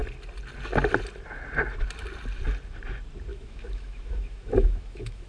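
Hooked fish splashing and thrashing at the water's surface beside a kayak, in several separate bursts, over a steady low rumble of wind on the microphone.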